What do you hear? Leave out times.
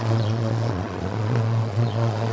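Low-floor electric tram passing close by: a steady low electric hum from its running gear with a rumble of wheels on rail.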